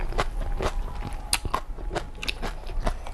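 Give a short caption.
Wet mouth sounds of eating snail curry by hand.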